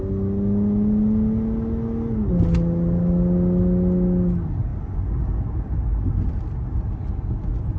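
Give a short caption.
Acura Legend's engine pulling in gear, its note rising steadily.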